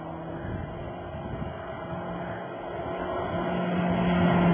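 Motorcycle engine running at a steady pitch under heavy wind and road noise, getting steadily louder.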